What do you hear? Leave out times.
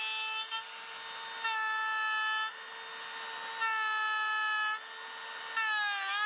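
Milwaukee M18 compact router running at a steady high whine in a router table.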